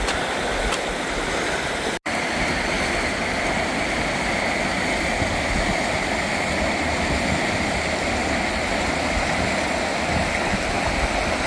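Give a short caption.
Steady rush of a river running over rocky rapids, an even wash of water.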